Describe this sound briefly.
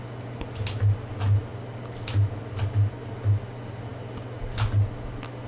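About half a dozen faint, sharp clicks from a computer input device as the 3D model is worked on, each with a slight low thump, over a steady low hum.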